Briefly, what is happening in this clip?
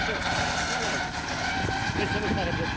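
Tractor running with a SaMASZ disc mower driven, a steady machine sound with a held whine.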